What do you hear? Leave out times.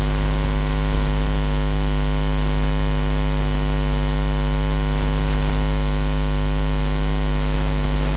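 Loud, steady electrical mains hum with a buzzing stack of overtones and a layer of static hiss.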